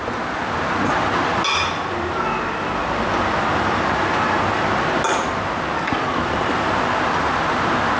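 A metal spoon and fork clinking against a ceramic plate twice, about one and a half seconds in and again about five seconds in, over a steady background hiss.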